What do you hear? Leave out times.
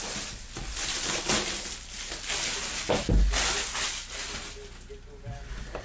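Hands handling a cardboard trading-card box on a table: rubbing, rustling and scraping, with a few sharp knocks as it is set down.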